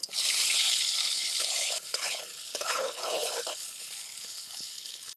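Whole potatoes sizzling as they land in hot vegetable oil in an aluminium kadai, loudest for the first couple of seconds. The sizzle then settles to a softer frying hiss while a metal spatula scrapes them around the pan, and it cuts off abruptly near the end.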